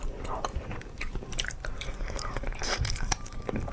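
Close-miked mouth sounds of eating spicy braised rabbit head: biting, chewing and crunching small pieces of meat and cartilage, heard as an irregular run of wet clicks and smacks.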